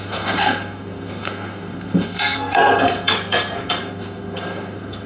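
Small saucepan set down on a kitchen worktop: a few knocks and clatters of pan against counter and utensils around halfway through, the sharpest a single clack.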